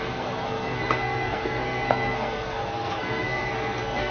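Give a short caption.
A steady machine hum with faint high tones, one of them breaking on and off, under a few sharp clicks and knocks as the plastic chartplotter chassis and a small screwdriver are handled.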